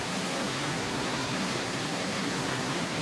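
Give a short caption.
Box Cañon Falls, a large waterfall plunging through a narrow rock gorge, making a steady, even rush of falling water.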